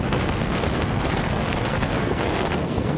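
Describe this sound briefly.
Steady, loud wind buffeting the camera's microphone in the rushing air of a tandem skydive freefall.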